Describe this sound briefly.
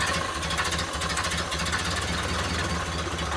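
A quick sequence of car recordings.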